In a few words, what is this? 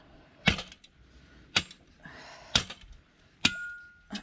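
metal knocks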